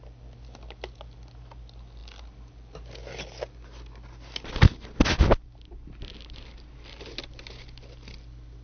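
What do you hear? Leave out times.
Handling noise of a handheld camera: rustling, scratching and scattered clicks over a steady low hum.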